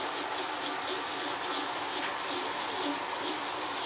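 Stepper motors driven by TB6560 drivers, running together under a G-code test program: a steady mechanical whir with short stepping tones that change pitch as the motors speed up and slow down.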